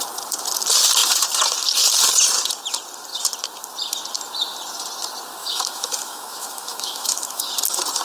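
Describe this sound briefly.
Small finches at a seed feeder: scattered pecking ticks and seed-husk clicks with wings fluttering.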